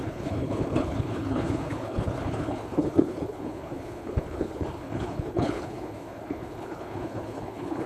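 Wind buffeting the microphone over the steady low rumble of idling diesel truck engines, with a few light knocks.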